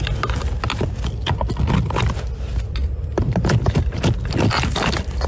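Loose rocks and gravel clicking, knocking and scraping as they are dug through by hand, in irregular sharp strokes that come thicker a little past halfway.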